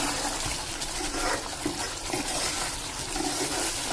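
A spoon stirring a thick curry in a steel pan, with a few light clicks of the spoon against the metal.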